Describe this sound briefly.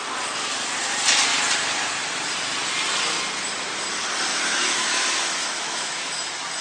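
Street traffic heard from the roadside: motor scooters and cars passing close by one after another, each swelling and fading over a steady traffic hum.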